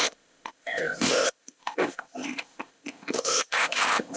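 Several people crunching and chewing Paqui One Chip Challenge tortilla chips, as irregular short crackles, thickest near the end.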